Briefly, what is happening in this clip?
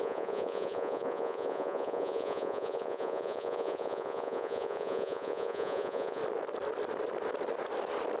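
Steady rush of wind and road noise on a bicycle-mounted camera while riding, with no breaks or sudden sounds.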